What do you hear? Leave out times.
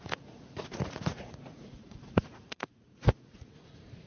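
Scattered sharp clicks and knocks.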